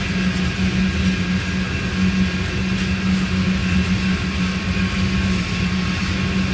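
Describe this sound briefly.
Freight train of oil tank cars rolling steadily past, heard from inside a car: a continuous low rumble with a steady hum.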